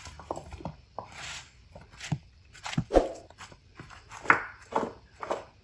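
Gloved hands tossing and scrunching flour-coated raw potato strips in a wooden bowl: irregular soft rustling swishes with a few sharper taps.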